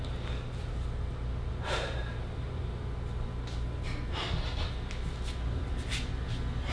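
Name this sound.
breathing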